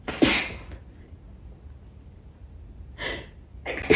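A woman sneezing into her hand: one loud sneeze about half a second in, then a quieter second sneeze a little after three seconds.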